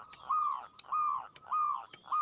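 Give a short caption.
Zebra dove singing: a fast run of notes.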